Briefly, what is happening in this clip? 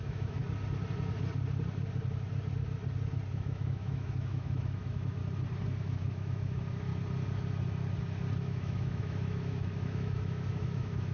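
ATV engine running steadily on a dirt trail, heard from the rider's own machine.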